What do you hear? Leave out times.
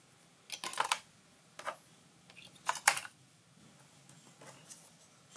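Short, separate clicks and clatters of AA batteries being handled and pressed into the plastic battery compartment of a model forklift, with a few plastic knocks from turning the model over.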